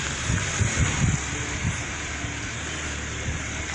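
An engine or motor running steadily with a low hum, with wind buffeting the microphone during the first couple of seconds.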